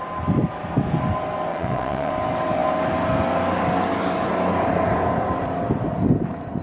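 A vehicle passing on the road, its engine and tyre noise swelling to a peak about halfway through and then fading. Wind buffets the microphone in low thumps.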